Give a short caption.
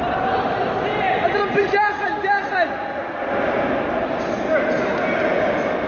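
Men's voices shouting and calling out, echoing in a large sports hall during a kickboxing bout, with a few sharp thuds of blows landing.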